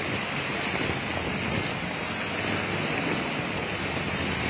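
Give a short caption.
Heavy rain of a hailstorm pouring down steadily, a dense hiss.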